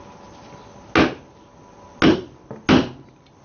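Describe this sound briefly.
Hand tools on an ATV's metal and plastic.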